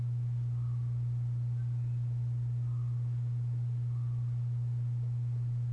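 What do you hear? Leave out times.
A steady, unchanging low-pitched hum.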